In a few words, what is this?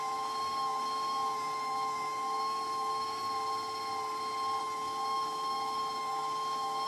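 stand mixer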